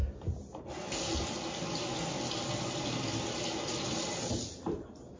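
Kitchen tap running into the sink for about four seconds, rinsing a tomato, then turned off; a couple of light knocks come just before the water starts.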